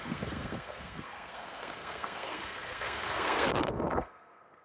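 Rushing water on a water slide, building to a loud splash into the pool about three and a half seconds in. Right after it the sound turns dull and much quieter as the microphone goes under the water.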